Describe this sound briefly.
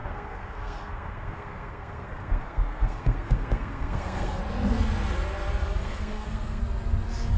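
DJI quadcopter drone's propellers whining as it descends and hovers low close to the microphone, the pitch wavering up and down as the motors hold position.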